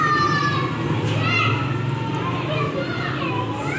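Young children's voices calling out and shouting while they play, high-pitched and rising and falling, over a steady low background hum.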